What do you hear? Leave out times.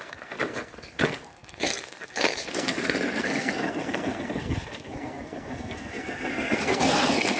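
Radio-controlled car running over gravel.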